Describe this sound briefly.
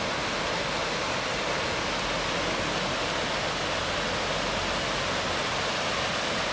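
Small waterfall falling over rock in two streams, a steady rushing of water.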